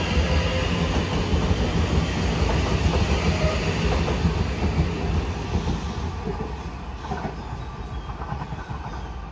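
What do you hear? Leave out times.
A Taiwan Railway train passing on the rails.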